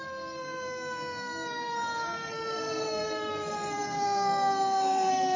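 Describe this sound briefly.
Fire apparatus siren, its pitch having just risen, now falling slowly and steadily while it grows louder as the truck approaches.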